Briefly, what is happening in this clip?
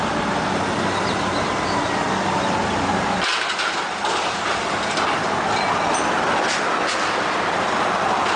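Building demolition by a hydraulic excavator: a steady din of machinery and breaking, falling debris.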